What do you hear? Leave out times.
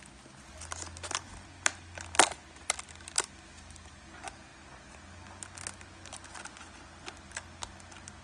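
Stiff clear plastic blister packaging of a dimmer switch being handled and pried at, giving irregular sharp clicks and crackles.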